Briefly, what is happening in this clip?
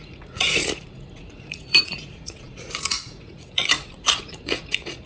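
Close-up crunching and chewing of raw vegetables: sharp, irregular crisp bites with a few longer bursts of chewing.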